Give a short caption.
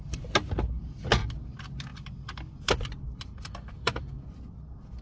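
Sharp metallic clicks and clinks of small bolts and hand tools being handled while the blower motor is bolted back into its housing.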